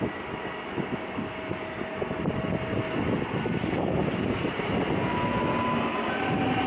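Pesa Dart electric multiple unit pulling out of the platform and rolling past, with a steady rumble of wheels on rail and scattered clicks. Some faint whining tones come in over the second half.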